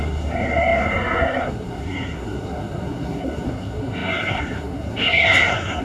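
Hungry cat meowing four times: a long meow, a short one, then two more, the last the loudest.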